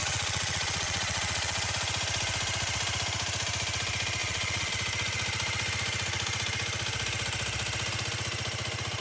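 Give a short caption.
Aprilia RS4 125's single-cylinder four-stroke engine idling steadily.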